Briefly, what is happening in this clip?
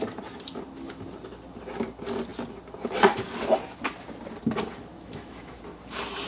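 Cardboard box being handled and opened by hand: flaps and lid scraping and rubbing, with irregular sharp knocks as the box is moved about.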